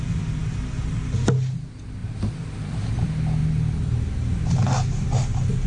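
A steady low rumble that drops away briefly about two seconds in, with a sharp click about one and a half seconds in and a few short clattering handling noises near the end.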